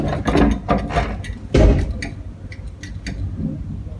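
Door letterbox flap clicking and rattling as an arm is worked through the slot: a quick run of sharp clicks, one louder thump a little under two seconds in, then a few lighter clicks that die away.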